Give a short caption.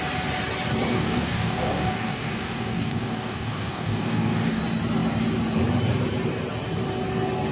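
Three-layer cast stretch film extrusion line running: a steady mechanical hum of extruder drive motors and fans, with a few faint constant whines above it.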